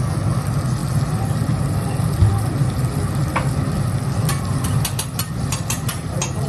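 Butter and seasoning sizzling on a steel teppanyaki griddle. In the second half a metal spatula and fork clack and scrape against the hot plate in a quick run of sharp taps.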